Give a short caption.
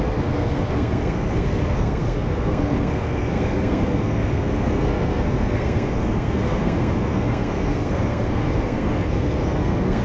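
Fountain 42 Lightning powerboat running at speed: a loud, steady engine drone mixed with the rush of water and wind.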